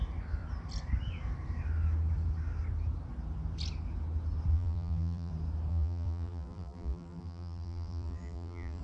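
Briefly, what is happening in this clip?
Birds calling in scattered bursts of short calls, over a steady low hum.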